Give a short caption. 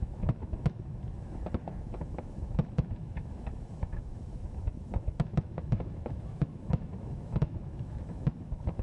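Aerial firework shells bursting in a dense barrage.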